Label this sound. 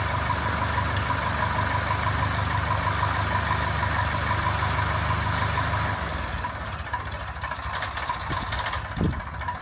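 aircraft engine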